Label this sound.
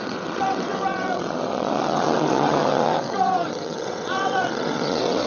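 go-kart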